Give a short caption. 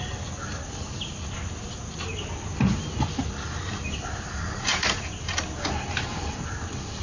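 Irregular metallic clicks and clanks of hand tools working the clamps and terminals of a car battery.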